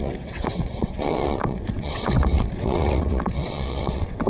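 Bicycle rolling along a concrete sidewalk, with irregular sharp knocks and rattles as it bumps along, over low wind rumble on the microphone. There are two short hissing stretches, about one and three seconds in.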